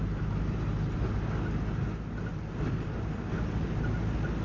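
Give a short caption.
Jeepney engine running steadily on the move, heard from inside the vehicle with road noise.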